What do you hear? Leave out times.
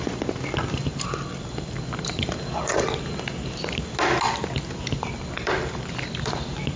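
Someone eating soft chocolate pudding with vanilla custard off a metal spoon: wet mouth smacks, slurps and chewing.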